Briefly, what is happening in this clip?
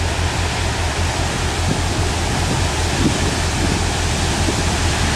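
Diesel engine of a passing general cargo ship: a low, steady, pulsing drone that grows slowly louder as the ship draws nearer. Wind rushes over the microphone throughout.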